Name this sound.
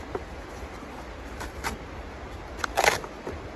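kindling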